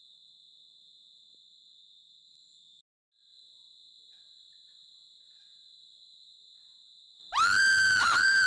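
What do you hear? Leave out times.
Night-time cricket chorus.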